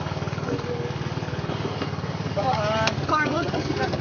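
A small engine running steadily with a fast, even beat, and voices talking briefly near the end.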